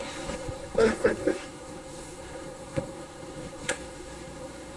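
A few light clicks and taps of handling, the sharpest a little before four seconds in.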